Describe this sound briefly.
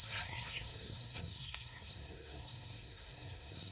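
A steady high-pitched insect drone, with scattered light splashes and knocks as a python is handled and washed in a plastic basin of water.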